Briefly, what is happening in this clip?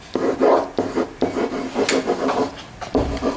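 Pen writing by hand on an interactive whiteboard: an irregular run of scratchy rubbing strokes, with a sharp tap now and then as the pen touches down.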